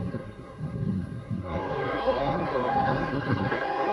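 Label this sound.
train horn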